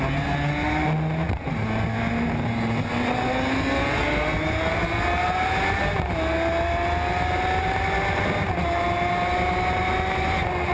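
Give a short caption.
Suzuki RG500's two-stroke square-four engine at racing speed.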